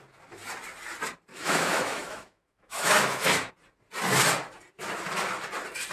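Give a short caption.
Old wallpaper being torn and scraped off a wall: a series of separate ripping and scraping strokes.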